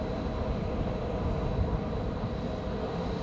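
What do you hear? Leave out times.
Jet engines of a Boeing 737 running at low taxi thrust.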